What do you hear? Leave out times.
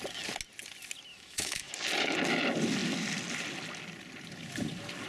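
Shotgun shots at a duck coming in over the water.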